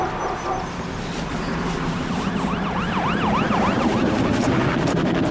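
City street ambience with a siren yelping in quick up-and-down sweeps, followed by a fast low pulsing throb that swells louder toward the end.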